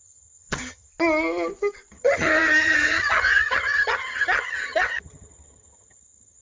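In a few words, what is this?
air rifle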